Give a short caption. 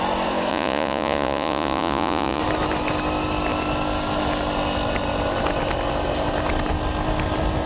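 K-Lion Santa 200 quad bike engine running under way at a steady pitch.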